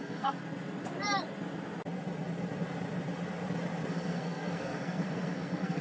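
Steady low hum of room noise, with a brief faint high-pitched voice-like sound about a second in.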